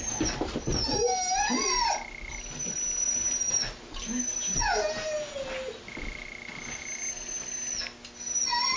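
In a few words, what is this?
dog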